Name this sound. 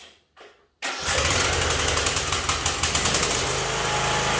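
lawn mower engine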